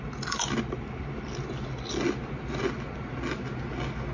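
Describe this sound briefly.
A person bites into a crunchy, orange-seasoned tortilla chip.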